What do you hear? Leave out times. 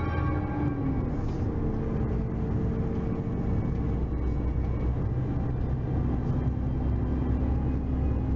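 Truck engine and drivetrain running with a steady low drone and a whine.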